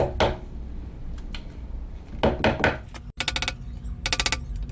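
Small mallet tapping a cast aluminium engine cylinder down in a milling-machine vise to seat it flat before the opposite face is milled. A few separate knocks, then short runs of fast rattling clicks about a second apart.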